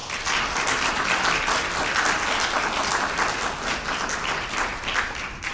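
Audience applauding, starting suddenly, going on steadily for several seconds and dying away just before the end.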